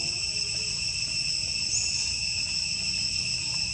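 Steady forest insect chorus: several unbroken high-pitched tones held level throughout, with a short faint chirp about two seconds in.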